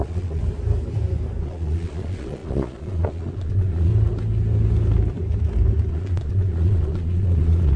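Passenger ferry's engines running with a steady low drone while under way, with wind buffeting the microphone on the open deck.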